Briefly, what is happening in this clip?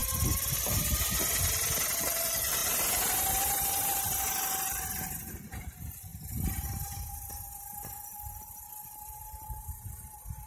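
Losi DBXL 1/5-scale electric buggy's Castle Creations Mamba XLX 8S brushless motor and drivetrain whining under load as it tows a heavy RC truck over asphalt. The whine rises in pitch as it speeds up.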